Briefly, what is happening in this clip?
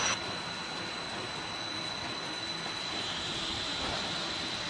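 Pet-chew food extrusion line running: a steady mechanical din from the extruder and its conveyors with a constant high whine.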